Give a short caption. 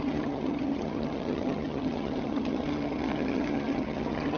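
Mountain bike being ridden: an even rumble of tyres on the track with wind on the microphone and scattered small knocks.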